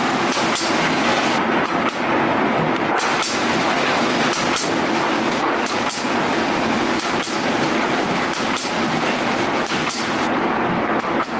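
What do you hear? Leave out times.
Automatic shrink-film cut-and-seal packaging machine running: a steady mechanical clatter with frequent, irregular clacks and knocks from its moving parts.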